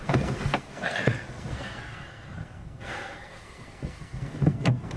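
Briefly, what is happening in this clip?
Car door of a Volkswagen Golf estate being opened and shut: several separate knocks and thumps.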